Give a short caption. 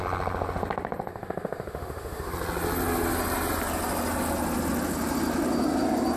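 Crop-spraying helicopter's rotor and engine running steadily.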